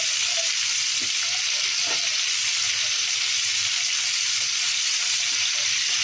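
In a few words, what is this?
frying vegetables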